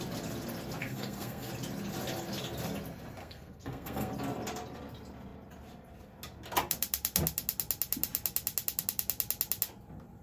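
Gas stove burner's spark igniter clicking rapidly, about ten clicks a second for some three seconds, as the burner is lit; the clicks stop abruptly once it catches. Before it, rustling and rinsing noise at the kitchen sink.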